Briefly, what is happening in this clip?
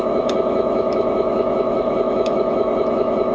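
Scale RC truck's sound module playing a simulated diesel engine idling steadily through its speaker, with a few faint clicks.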